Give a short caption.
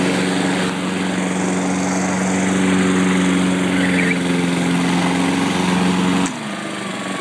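Walk-behind rotary lawn mower's small engine running steadily at cutting speed as it is pushed across grass.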